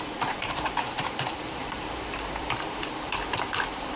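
Computer keyboard keys clicking as a password is typed: a quick, uneven run of keystrokes in the first second and a half, a pause, then a few more near the end.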